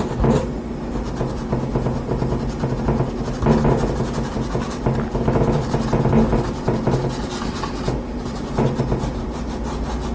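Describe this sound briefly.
Paintbrush scrubbing and spreading acrylic paint on canvas in faint, irregular strokes that come in clusters, over a low steady hum.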